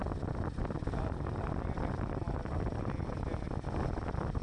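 Royal Enfield single-cylinder motorcycle engine and exhaust running steadily while the bike is ridden, with wind buffeting the microphone.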